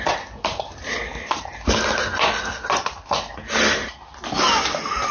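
A dog licking out a small plastic pot held in a hand: irregular wet smacks and clicks of tongue and muzzle against the plastic, a few of them sharper near the middle.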